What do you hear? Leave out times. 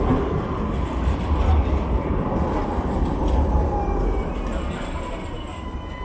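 Alstom Citadis low-floor tram rolling into a station past the listener.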